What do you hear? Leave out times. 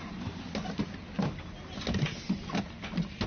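Footsteps of several people climbing a steep stairway.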